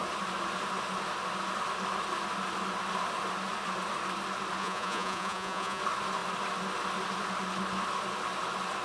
Derriaghy Riverpath Park, Dunmurry, Belfast, Lisburn, Reino Unido - Twinbrook Manhole
Small water stream running underground Twinbrook river path
Belfast, Lisburn, UK, 22 April 2014